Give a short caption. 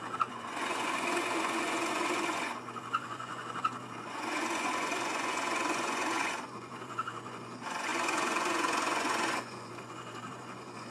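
Drill press running with a 1 3/8-inch Forstner bit boring into a wooden board. There are about seven loud spells of cutting with short quieter gaps between them, while the motor's steady hum carries through the gaps.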